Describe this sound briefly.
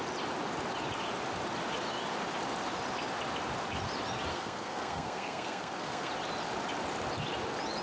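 Outdoor woodland ambience.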